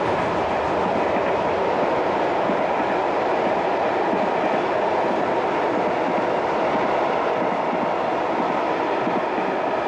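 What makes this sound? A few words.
freight train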